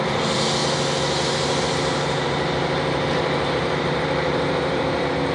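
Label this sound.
diesel train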